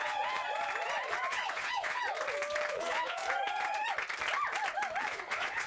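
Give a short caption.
Audience applauding and cheering, with many whoops over dense clapping.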